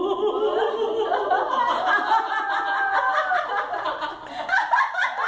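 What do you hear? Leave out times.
A small group of women laughing loudly together in a laughter yoga exercise, several voices overlapping.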